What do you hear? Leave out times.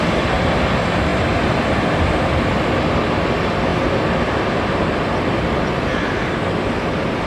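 Passenger train hauled by a ČD class 210 electric locomotive rolling slowly past.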